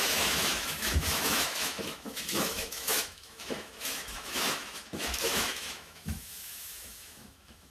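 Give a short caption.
Gift-wrapping paper being torn and pulled off a large cardboard box.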